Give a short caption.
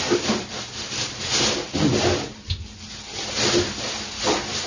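Coca-Cola poured from a plastic bottle into a ceramic mug, with knocks of the cap, bottle and mug on a wooden table.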